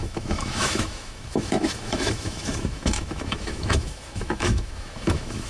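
Plastic center console trim being pried and worked loose from its clips: a scatter of small clicks and knocks with rustling, one louder click about three-quarters of the way in.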